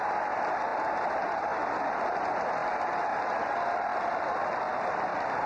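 Ballpark crowd cheering and applauding steadily in a long ovation, heard through a radio broadcast.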